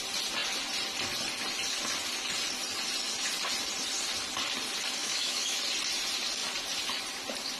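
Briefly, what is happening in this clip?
Fish pieces sizzling steadily in hot frying oil, with a few clicks and knocks of a utensil against the pan as the fried pieces are lifted out.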